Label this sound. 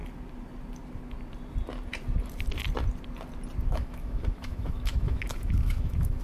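eating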